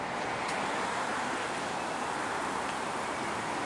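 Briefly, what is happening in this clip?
Steady roar of road traffic with no distinct events, a continuous even noise.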